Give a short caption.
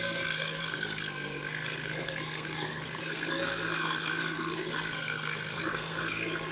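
Mahindra Arjun 555 DI tractor's diesel engine running steadily under load, with muddy water churning around the front wheels.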